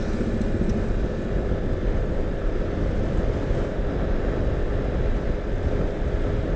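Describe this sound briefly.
Wind rushing over the microphone and a Yamaha scooter's engine running at a steady cruise of about 55–59 km/h, with tyre and road noise underneath.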